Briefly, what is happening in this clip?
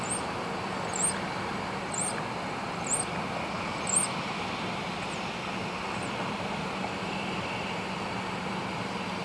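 Steady distant rumble of a diesel switcher locomotive at work.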